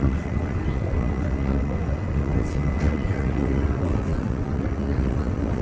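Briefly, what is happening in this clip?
R68 subway car running through a tunnel, heard from inside the car: a steady rumble and rattle.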